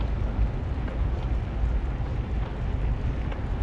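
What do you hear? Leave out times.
Wind buffeting the microphone of a camera on a moving bicycle, a steady low rumble over a haze of road and street noise.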